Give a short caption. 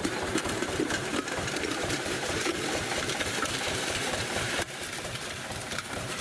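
Small farm tractor's diesel engine running steadily with a fast, even chugging as it pulls a disc harrow through tilled soil.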